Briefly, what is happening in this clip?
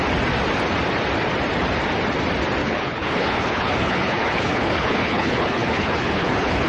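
Large waterfall, heavy falling water making a loud, steady rushing noise with a few brief dips in level.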